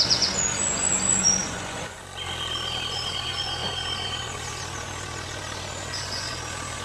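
Heavy vehicle engine running steadily, dropping to a lower, steadier hum about one and a half seconds in, with birds chirping.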